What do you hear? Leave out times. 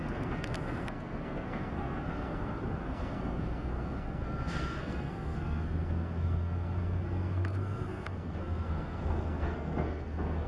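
New York City subway 1 train of R62A cars running on elevated steel track: a continuous rumble and clatter of wheels over the rails.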